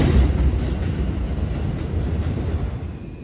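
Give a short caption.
R160 subway trains on an elevated steel line.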